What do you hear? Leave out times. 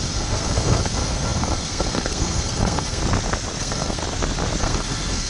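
Wind buffeting the microphone of a camera held out from a moving motorcycle, over a low engine rumble.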